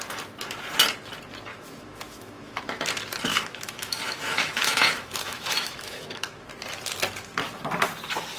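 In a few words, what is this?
plastic packaging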